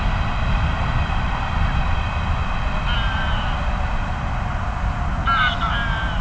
Moorlinse, Berlin Buch - near the pond, ambience
06:19 Moorlinse, Berlin Buch
Deutschland